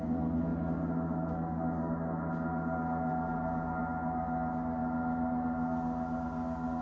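Large suspended gongs sounding in a sustained wash of many overlapping tones, with no distinct strikes, slowly fading toward the end.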